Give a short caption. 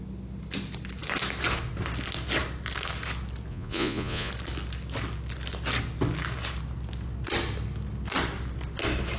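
Hands kneading, stretching and squeezing a large mass of glossy, glitter-flecked slime: irregular sticky pops, clicks and crackles as the slime is pressed and pulled apart.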